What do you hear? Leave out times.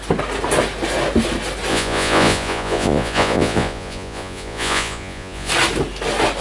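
Irregular light knocks, clicks and rustles from a person moving about and handling things out of view in a small garage, with no steady machine sound.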